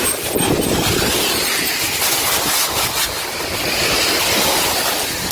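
Wind buffeting the microphone over the steady wash of ocean surf, with rustling and a few sharp clicks as a beach umbrella is pulled out of its nylon bag: a cluster of clicks about halfway through and one more near the end.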